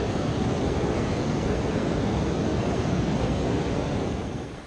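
Trout stream rushing over rocks close by: a steady wash of running water that fades down near the end.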